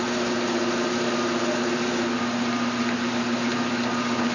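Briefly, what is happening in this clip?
Milling machine running steadily.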